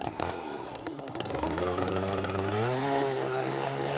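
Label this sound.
chainsaw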